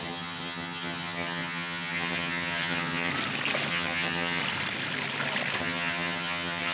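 Water running steadily out of a dug channel into standing water, churning and foaming where it pours in.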